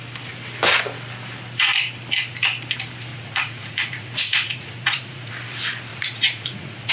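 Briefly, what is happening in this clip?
Small metal fastening hardware clicking and clinking as an M6 button-head screw, spring washer and low-profile flange nut are fitted and tightened to join an Evoflex belt extender to a wheelchair band clamp. Scattered irregular clicks over a steady low hum.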